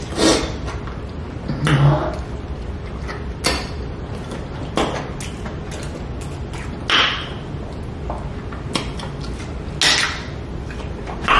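Cooked snow crab leg shells being cracked and picked apart by hand: sharp snaps and clicks every second or two, with quiet in between.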